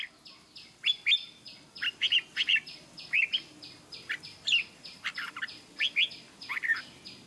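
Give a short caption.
Red-whiskered bulbuls singing.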